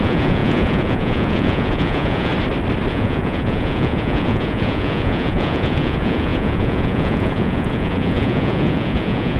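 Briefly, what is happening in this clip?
Steady rushing wind noise buffeting a handlebar-mounted camera's microphone as a road bicycle rides along at speed.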